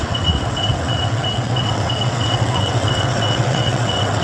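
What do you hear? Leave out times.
Fire truck's diesel engine running.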